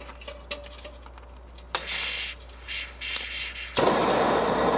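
Small propane camp stove being lit: gas hisses and a few sharp clicks sound around two to three seconds in, then at about four seconds the burner catches with a sharp pop and settles into a steady, really loud rushing flame.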